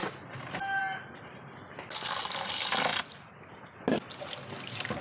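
Grated coconut tipped off a woven bamboo tray into a plastic basin of water for squeezing out coconut milk: a rush of splashing for about a second, starting two seconds in, then one sharp knock a little after four seconds.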